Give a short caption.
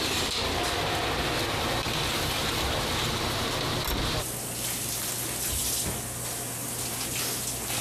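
Steady hum of commercial kitchen equipment with scattered light clicks and knocks of a metal baking tray being handled.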